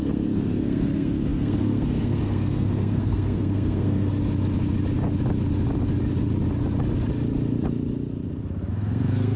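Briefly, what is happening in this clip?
Motorcycle engine running steadily while under way, heard from the bike itself.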